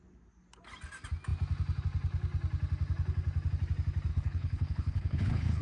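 Harley-Davidson X440 single-cylinder 440 cc motorcycle engine starting about half a second in, then idling with a fast, even pulse. It gets louder near the end as the throttle is opened.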